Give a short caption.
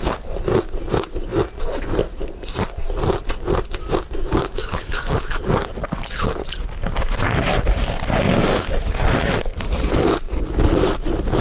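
Close-miked biting and chewing of a green crumb-coated sponge cake, a dense, continuous run of crunchy crackles and wet mouth clicks.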